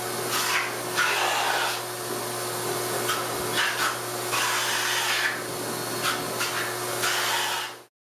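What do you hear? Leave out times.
Motor of a hand-held air hose running steadily with a strong rush of air, as the nozzle is pointed at a Lakeland Terrier; it surges louder and softer again and again.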